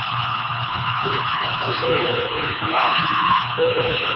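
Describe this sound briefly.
A dense, muddled wash of many video soundtracks playing over one another: a steady hiss with faint broken tones and scraps of voices, none standing out.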